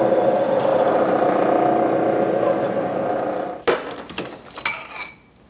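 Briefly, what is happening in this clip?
Milling machine spindle running steadily while a drill bit cuts a hole through 1-inch square tubing clamped in a vise.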